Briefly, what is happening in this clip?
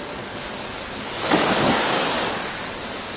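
Steady rushing of a waterfall pouring into a pool.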